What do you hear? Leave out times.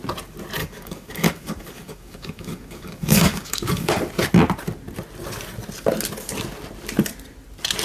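Utility knife cutting through the tape on a cardboard shipping box, with scraping, tearing and crinkling as the box is handled, and a few sharp clicks.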